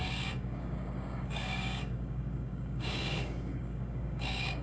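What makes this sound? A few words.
cat toy motor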